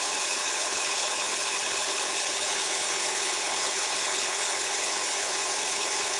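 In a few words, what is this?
air compressor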